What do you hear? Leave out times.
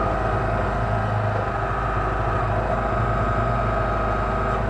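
Kellfri towable mini backhoe's engine running steadily while its hydraulic arm digs. Several short sharp clunks come from the arm and bucket.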